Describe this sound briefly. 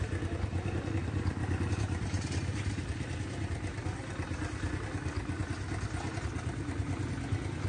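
Motorbike engine idling close by, a steady low rumble.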